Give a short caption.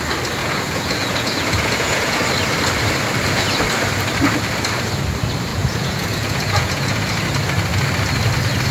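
Wind rustling through the leaves of a bamboo grove.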